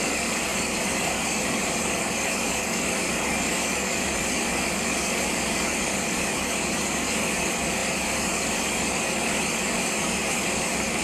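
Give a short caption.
Tractor-driven paddy thresher running at full working speed, its threshing drum and cleaning fans going under the drone of the driving tractor's engine, a steady loud machine noise as straw is fed in and blown out.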